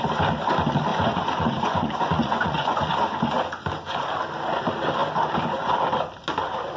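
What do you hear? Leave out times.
Long spoon stirring washing powder and baking soda into hot water in a plastic mixing bowl to dissolve them.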